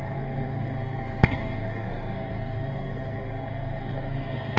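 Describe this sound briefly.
Steady drone of the tank's own engine running, picked up by a camera mounted on its turret.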